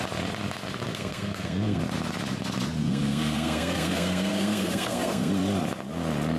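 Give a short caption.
Ford Fiesta rally car at full stage speed, its engine revving hard and climbing through the gears. The pitch rises and drops again and again with each shift and lift, over several separate passes.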